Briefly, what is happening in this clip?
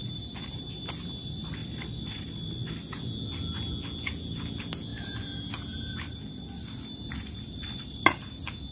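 Insects keep up a steady high-pitched drone in the outdoor setting.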